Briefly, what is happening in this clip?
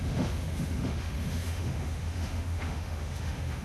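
Cabin running noise of a Class 142 Pacer railbus on the move: a steady low rumble with occasional light clicks.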